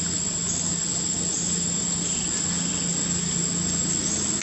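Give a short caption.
Steady high-pitched drone of insects in the forest.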